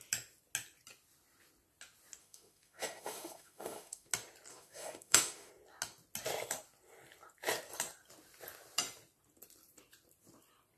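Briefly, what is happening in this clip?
Chewing and biting.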